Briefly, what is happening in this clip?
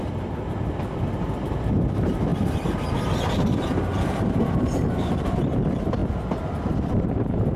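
Class 67-hauled passenger train running at speed, heard from an open carriage window: steady rumble of wheels on rail mixed with wind rush.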